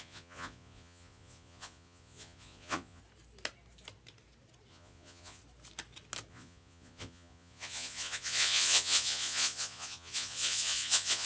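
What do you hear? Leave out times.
Foil wrapper of a Bowman Draft jumbo trading-card pack being crinkled and torn open.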